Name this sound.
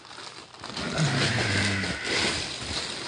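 plastic bag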